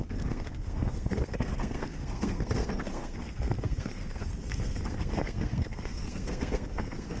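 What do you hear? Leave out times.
Wind buffeting the microphone of a camera riding on a mountain bike, over the rumble and rattle of the bike descending a rough dirt trail.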